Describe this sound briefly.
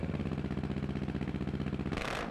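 2016 Kawasaki Ninja 650's parallel-twin engine running through a freshly installed Two Brothers aftermarket exhaust.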